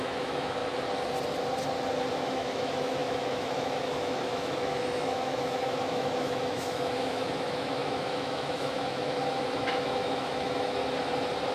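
Built-in DOOYA tubular motor of a motorized zip-track roller blind running as the blind lowers, a steady even hum.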